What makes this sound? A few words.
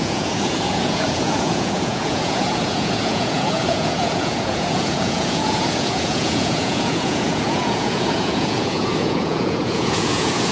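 waterfall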